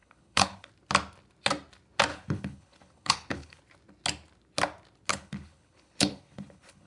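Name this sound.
slime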